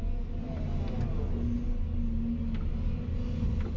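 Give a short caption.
Volvo EC220 excavator's diesel engine running steadily under working load, heard from inside the cab. Over it the hydraulic whine rises and falls in pitch as the boom, arm and bucket move.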